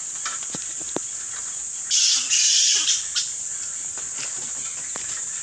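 Harsh screech from a tree roost of bats about one and a half seconds in, in two parts lasting under a second, over a steady high-pitched buzz and a few faint clicks.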